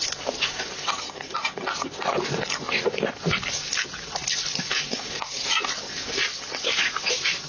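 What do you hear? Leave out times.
Close-miked eating sounds of soft chocolate mousse cake taken from a spoon: chewing and lip smacks in a steady stream of short clicks.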